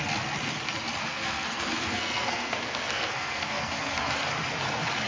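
Model railway steam locomotive 75006 and its coaches running along the track, making a steady mechanical running noise.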